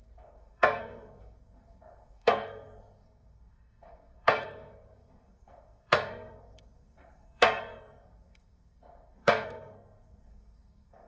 Utena, Lithuania. drops in rainwater pipe
a drizzle is over and drops of water falling in a long rainwater pipe. recorded with two omnis and contact mic